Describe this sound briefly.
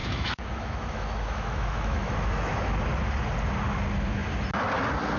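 Steady road traffic noise from a nearby highway.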